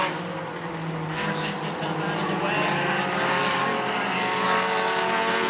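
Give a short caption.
Several stock race cars running laps on a paved short oval, their engines revving up and down as they pass through the turns and along the straight, with the sound of one car swelling and fading under the others.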